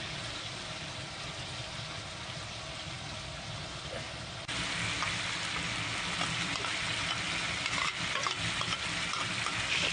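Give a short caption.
Chopped tomatoes and bell pepper sizzling as they fry in a large metal pot, with a metal slotted spoon clicking and scraping against the pot as it is stirred.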